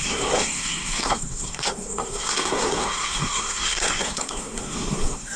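Rustling of tall grass and a few sharp clicks from handling a spinning rod and reel.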